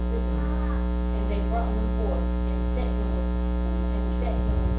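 Steady electrical mains hum, with a woman's voice faintly reading aloud beneath it and a short knock near the end.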